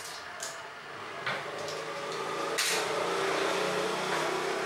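Steady low hum under a few sharp handling clicks, the loudest a single sharp click a little past halfway.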